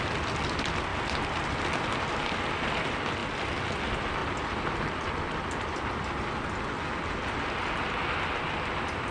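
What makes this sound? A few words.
rain on roof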